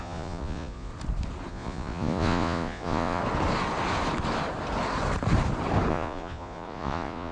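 Skis sliding through deep powder snow, a steady hiss that grows louder about two and a half seconds in, with wind rushing over the microphone.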